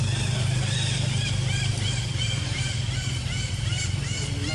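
A rapid series of short, high chirping calls, about three a second, over a steady low hum.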